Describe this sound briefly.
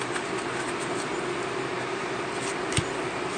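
Pokémon trading cards being flipped through by hand: light sliding and flicking of card stock.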